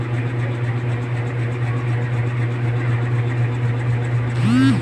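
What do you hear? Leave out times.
LPG gas stove burner running on a low flame under a covered aluminium rice pot, a steady low hum that does not change.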